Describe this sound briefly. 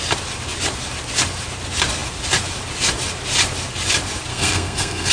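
1990 Fleer football trading cards being flipped through by hand: faint, irregular ticks and slides of card stock, with a few sharper snaps.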